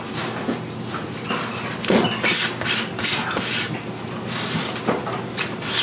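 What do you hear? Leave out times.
Hands rubbing a mesh Chalk Couture transfer against a fuzzing cloth, which takes off some of its stickiness: repeated soft swishing strokes.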